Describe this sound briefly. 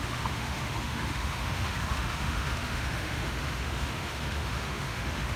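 Steady splashing of water from a large public fountain.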